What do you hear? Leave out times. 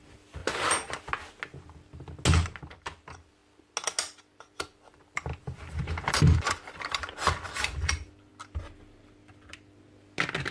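Plastic and metal parts of a gas-powered fencing staple gun being taken apart by hand: scattered knocks, clicks and rattles of housing pieces and screws.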